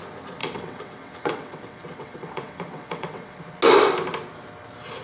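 Click-stop torque wrench being pulled to its setting: a few faint ticks, then a loud sharp click with a short ringing tail about four seconds in as it breaks over at the set torque, and another such click right at the end.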